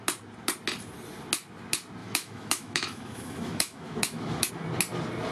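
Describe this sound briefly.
Hand hammer forging a red-hot steel knife blade on a steel post anvil.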